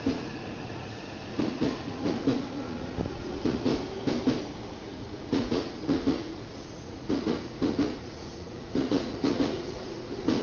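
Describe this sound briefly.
A 15-car JR E231/E233 series electric commuter train pulling out of the station on the next track.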